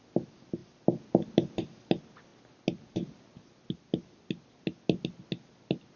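Dry-erase marker writing on a whiteboard: an irregular run of quick taps and short squeaks as the strokes are drawn, stopping shortly before the end.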